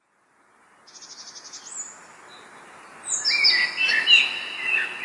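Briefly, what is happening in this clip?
Birds chirping over a soft outdoor hiss.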